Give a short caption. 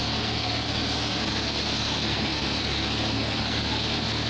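A tractor-driven Ravindra paddy thresher running steadily under load as rice straw is fed into it. A constant low engine drone sits under the rushing of the threshing drum and blower fan.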